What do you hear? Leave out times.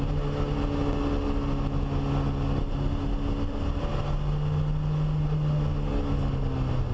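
Toyota MR2 Spyder's swapped-in Honda K20 four-cylinder engine at racing pace, heard from inside the cabin. Its note climbs and falls with throttle and gear changes, with several sudden jumps in pitch at the shifts.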